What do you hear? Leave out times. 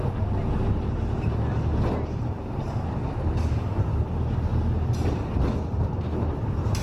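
Steady low engine rumble and road noise of a vehicle driving through street traffic.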